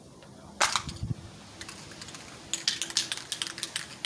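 Krylon Fusion spray paint can being shaken: the mixing ball inside rattles in a rapid run of clicks from about three seconds in. A single sharp snap comes about a second in, before the rattling starts.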